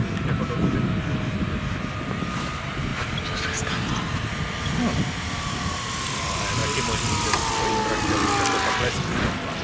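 Whine of a model aircraft's electric motor and propeller, most likely the electric Piper J-3 Cub tow plane, sliding slowly down in pitch through the second half. It sits over a steady rumble of wind on the microphone.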